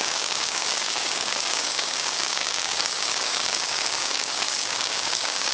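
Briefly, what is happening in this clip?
Heavy monsoon rain pouring onto a flat concrete rooftop, a dense steady hiss.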